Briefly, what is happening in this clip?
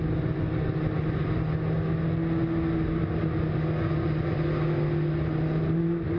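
Onboard sound of a Legends race car's engine at racing speed, holding a steady high pitch under a constant rush of wind noise.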